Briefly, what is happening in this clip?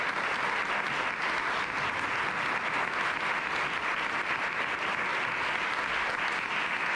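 A roomful of people applauding: steady, dense clapping from a seated audience.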